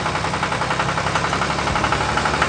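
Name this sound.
tractor engine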